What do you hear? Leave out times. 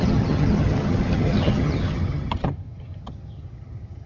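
Low, steady rumble of the 2014 Audi A6's 2.0 TFSI turbocharged four-cylinder engine idling.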